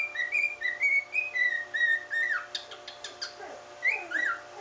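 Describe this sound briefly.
Cockatiel whistling: quick strings of short rising and falling notes, the same phrase repeated several times with pauses between.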